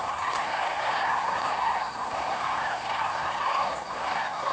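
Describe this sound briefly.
A dense, unbroken chorus of many calling wetland animals.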